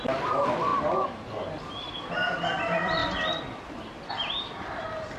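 Birds chirping and calling, a busy mix of short whistled notes and quick rising and falling sweeps.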